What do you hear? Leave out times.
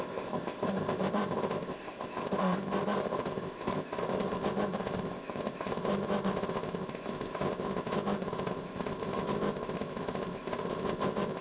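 Voron 3D printer running a high-speed print at 350 mm/s with 150k acceleration: its stepper motors buzz and whine, changing pitch rapidly with constant quick direction changes of the toolhead, over a steady hum.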